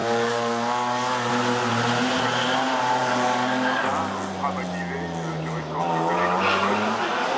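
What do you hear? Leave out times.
Hill-climb racing cars at full effort, engines revving hard and changing gear, the pitch climbing and dropping again and again as they brake and accelerate through the bends. Tyres squeal along the way.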